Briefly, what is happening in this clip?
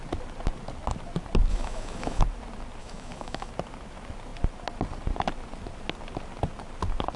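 Scattered light clicks and knocks at irregular intervals.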